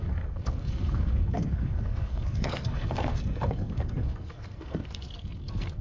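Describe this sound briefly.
Wind buffeting the microphone in a gusting rumble, with water sloshing and slapping against a kayak hull and scattered short knocks and clicks of gear.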